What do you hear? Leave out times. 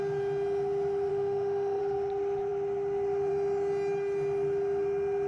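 Omni 1325 CNC router's spindle running with a steady whine while the bit cuts a grid pattern into a wooden sheet.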